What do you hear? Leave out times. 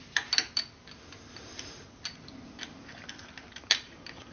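Scattered light metallic clicks and clinks from an aluminium caliper bracket and a threaded steel stud being handled on steel parallel blocks on a milling machine table.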